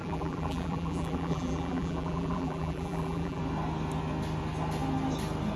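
Steady low mechanical hum of restaurant equipment, with a few faint light clicks.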